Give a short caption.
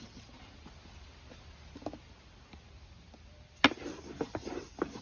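Long thin wooden rolling pin (oklava) rolling out bread dough on a floured round wooden board: a fast rhythm of rubbing knocks as the pin runs back and forth.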